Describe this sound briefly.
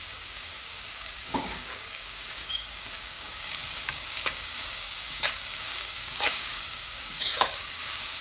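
Grated carrots sautéing in butter in a metal saucepan, sizzling steadily.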